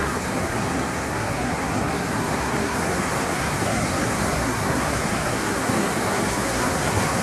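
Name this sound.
waterfall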